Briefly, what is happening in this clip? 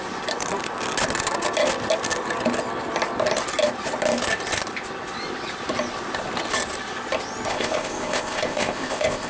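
Aviation snips cutting thin sheet metal.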